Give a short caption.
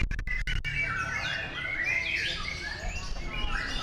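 Many caged contest songbirds singing at once: a dense chorus of overlapping whistled phrases and rapid trills.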